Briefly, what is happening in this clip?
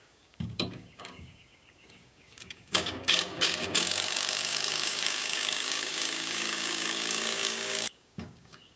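Cordless impact driver hammering screws through a steel hold-down bracket into a wood stud, with no pilot holes drilled.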